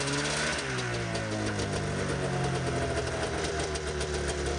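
Arctic Cat snowmobile's two-stroke engine running; its speed falls off over the first second after a rev, then holds and slowly climbs again.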